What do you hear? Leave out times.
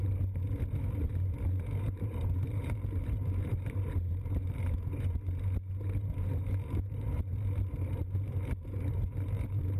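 Steady low droning rumble of a bicycle rolling along a concrete sidewalk, picked up through a seat-post-mounted GoPro Hero 2: the bike's rolling and frame vibration carried into the camera, with many small knocks as it crosses the sidewalk joints.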